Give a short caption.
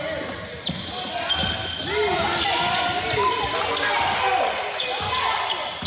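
Basketball game in an echoing gymnasium: a basketball bouncing on the hardwood court under players' and spectators' voices.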